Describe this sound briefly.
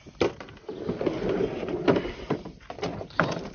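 Stihl MS 260 chainsaw being lifted out of its hard plastic carrying case and set down: scraping and rattling of plastic, with three sharp knocks.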